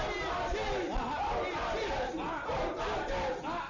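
Several voices shouting together at once, loud and unbroken, a mass shout of prayer called for just before.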